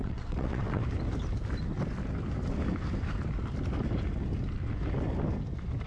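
Wind buffeting the microphone of a camera on a moving e-mountain bike: a steady low rumble, with frequent small knocks and rattles from the bike on the track.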